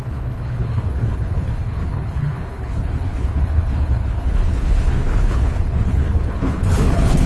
Tram Berlin
Interior of an almost empty tram in Berlin with stops, door noises
Sony PCM D100